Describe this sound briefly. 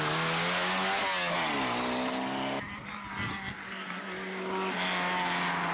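Rally car engines at high revs driven through corners, the pitch climbing and dropping with gear changes and lifts off the throttle.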